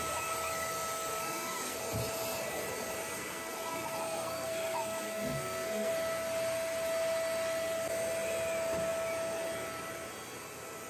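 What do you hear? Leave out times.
Handheld vacuum cleaner with a crevice nozzle running steadily, sucking dust off a wooden shelf, with a steady whine over its rushing air.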